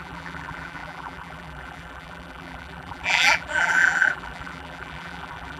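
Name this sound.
macaw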